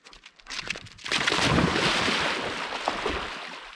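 A dog splashing as it charges into shallow lake water after a thrown fetch toy. The splashing starts about a second in, is loudest a moment later, and then tapers off.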